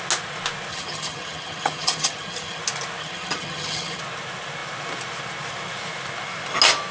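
Steady hiss of a lit gas burner with a few light clicks and taps, then one loud clack near the end as the cast-iron skillet knocks against the steel burner grate while it is lifted and tilted to spread the oil.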